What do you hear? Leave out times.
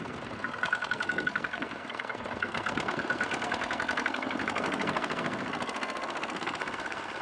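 Kubota RT155 single-cylinder diesel engine of a two-wheel walking tractor running steadily under load as it pulls a loaded trailer.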